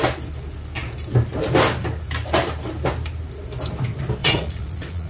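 A few short clicks and knocks of a metal slotted spatula being handled and set down on a paper-covered counter, the loudest about two seconds in and again near the end, over a faint steady low hum.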